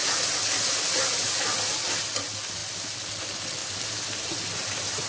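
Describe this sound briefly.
Onions and spice pastes sizzling in hot oil in a metal kadai while stirred with a metal spatula.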